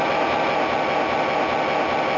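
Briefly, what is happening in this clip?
Sampled sound of a late-model EMD diesel locomotive engine from a QSI QS-2 Plus model-train sound system, running with a steady throb and a whine that falls slowly in pitch.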